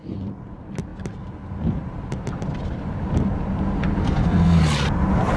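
Road traffic: a car passing on the road, its rush of tyre noise swelling about four and a half seconds in, over a steady low engine hum with scattered light clicks.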